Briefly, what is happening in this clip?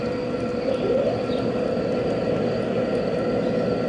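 G-scale Aristo-Craft Dash 9 diesel model locomotive pulling a freight train of boxcars along the track, running steadily with a constant hum.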